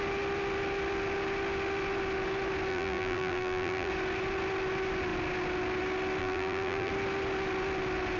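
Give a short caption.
A 5-inch FPV quadcopter's Emax RS2205 2600kV brushless motors and DAL Cyclone 5040 propellers whine steadily in cruise flight, heard through the onboard camera's microphone along with the rush of air. The pitch drifts a little up and down with the throttle.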